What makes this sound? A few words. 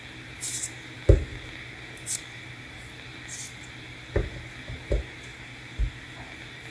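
orange peeling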